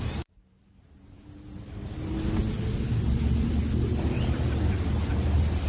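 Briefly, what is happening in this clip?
Late-summer insect chorus of crickets, a steady high-pitched trill, over a low rumble.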